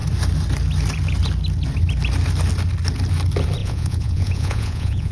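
Day-old ducklings giving soft, scattered peeps while pecking at a plastic feeder and stirring wood shavings, making small ticks and rustles over a steady low hum.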